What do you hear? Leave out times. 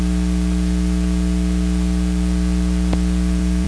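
Steady electrical mains hum with faint hiss on the soundtrack of a silent film transfer.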